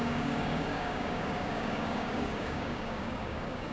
大仁街, Tamsui District - Cicadas and traffic sound
Cicadas sound and traffic sound
Zoom H2n MS+XY
Tamsui District, New Taipei City, Taiwan, 14 June 2015